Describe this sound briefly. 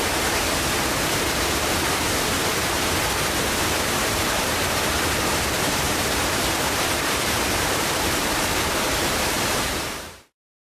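Partly iced-over waterfall: the steady rushing of water falling over a rock ledge into a plunge pool.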